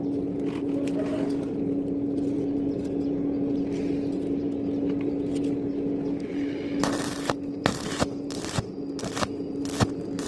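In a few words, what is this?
welding arc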